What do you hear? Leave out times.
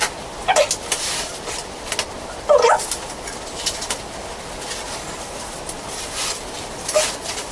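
Plastic cling film being pulled off its roll and wrapped around the waist: irregular crinkles and crackles.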